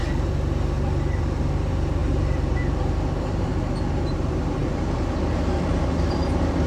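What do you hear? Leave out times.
Crawler bulldozer's diesel engine running steadily while working, its pitch shifting a few times.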